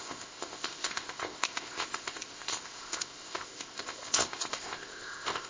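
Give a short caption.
Irregular small clicks, taps and rattles as a thin rod is poked into a drilled hole in an ignition lock housing to press down the lock cylinder's spring detent, with the metal lock shifting about as it is handled. The clicks come in uneven clusters.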